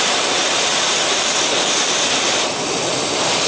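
Oxyacetylene torch with a washing tip, its cutting-oxygen jet running with a steady rushing hiss as it washes molten steel and slag off a weld backing strip. The hiss thins briefly about two and a half seconds in.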